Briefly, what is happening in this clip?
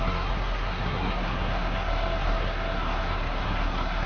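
Caterpillar wheel loader's diesel engine running steadily under heavy load while it lifts a heavy steel barge.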